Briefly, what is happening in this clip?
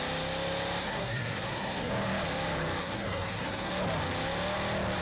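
Demolition derby car engines revving loudly through open exhaust stacks, the pitch rising and falling again and again over dense background noise.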